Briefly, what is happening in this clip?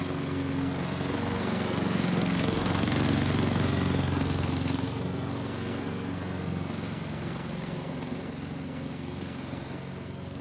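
Walk-behind petrol lawn mower running steadily while cutting grass.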